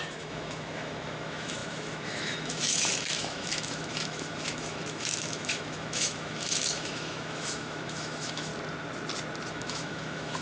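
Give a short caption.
Kitchen handling sounds.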